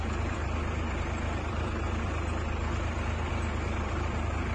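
Tractor diesel engine running at a steady speed while pulling a land leveller across the field: a constant low drone with even mechanical noise over it.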